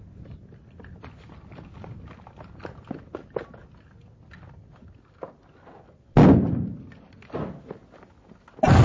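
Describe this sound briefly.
Battle-scene gunfire: many scattered sharp pops, mostly faint.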